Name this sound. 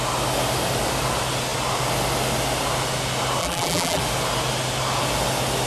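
rowing machine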